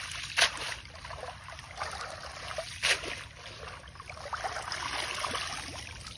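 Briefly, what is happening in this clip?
Water sloshing and trickling as a wet cast net is hauled up out of shallow pond water and bundled by hand, with wading legs stirring the water. A few sharp splashes stand out.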